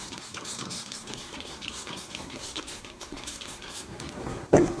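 Cloth rubbing over a whiteboard in quick, repeated wiping strokes. A single loud thump sounds near the end.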